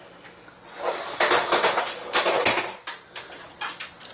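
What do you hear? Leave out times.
Nylon fish tape being pushed by hand into a conduit.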